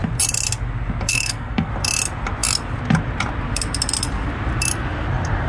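Ratchet wrench clicking in short, irregular bursts as its handle swings back, working loose a 10 mm coil-pack bolt.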